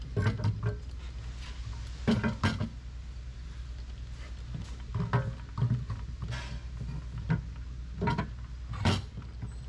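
Irregular knocks and clinks of a Suzuki Samurai aluminium transfer case bumping against its steel cradle as it is worked down into place, over a steady low hum.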